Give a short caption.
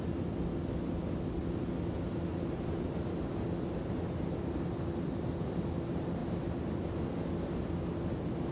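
Steady motorboat engine drone with a constant low hum, mixed with wind rushing over the microphone and water wash.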